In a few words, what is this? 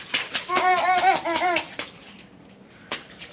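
puddle splashing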